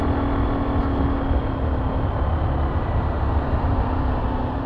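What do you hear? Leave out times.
Honda C70's small single-cylinder four-stroke engine through an aftermarket banana-style ('pisang') exhaust, running at a steady cruise with wind on the microphone.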